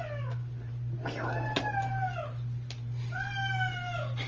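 A boy screaming in the background as a joke: three drawn-out wailing cries in a row, each rising and then falling in pitch, over a steady low hum.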